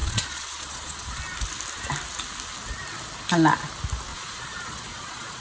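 Pork belly slices sizzling on the hot domed grill of a mu kratha pan: a steady frying hiss with scattered small crackles.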